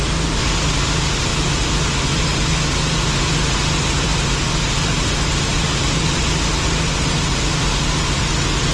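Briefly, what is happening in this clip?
Helicopter in flight: loud, steady rotor and engine noise with a strong low drone.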